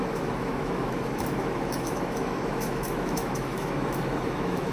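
Steady background hum of room noise, with a constant mid-pitched tone and a few faint soft ticks scattered through it.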